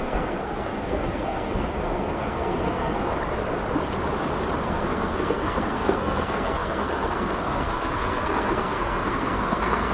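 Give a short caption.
Small river running.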